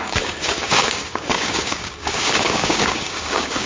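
Padded paper mailer being opened and handled: irregular rustling and crinkling of the envelope, loudest at the very start.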